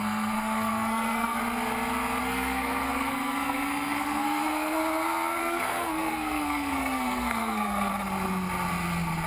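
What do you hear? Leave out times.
BMW racing motorcycle's engine heard from onboard at race pace.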